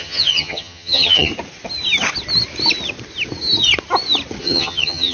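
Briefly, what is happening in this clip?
Chickens.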